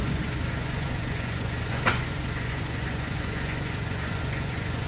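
Delivery box truck's engine idling steadily, a low even hum, with one sharp knock about two seconds in.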